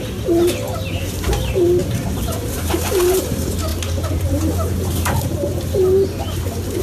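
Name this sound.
pigeon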